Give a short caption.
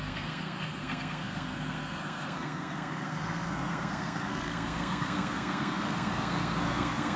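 JCB backhoe loader's diesel engine running under load as the front bucket pushes and levels soil.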